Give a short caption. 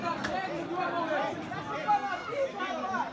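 Several men's voices shouting and calling out across a football pitch, overlapping, with a few louder shouts; no words are clear.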